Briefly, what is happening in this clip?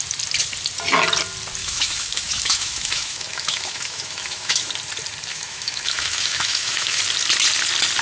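Diced pork fat (salo) frying in a cast-iron pan with a steady sizzle, while a wooden spatula knocks and scrapes against the pan in sharp clicks, some of them ringing briefly.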